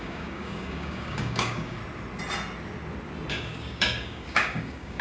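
Rolling pin and kitchen utensils knocking and clinking against a roti rolling board as chapati dough is rolled thin: about half a dozen short, sharp knocks, the loudest in the second half.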